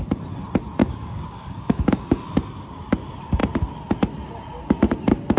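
Aerial fireworks display: shells bursting in a quick, irregular string of sharp bangs, thickening into a dense cluster near the end.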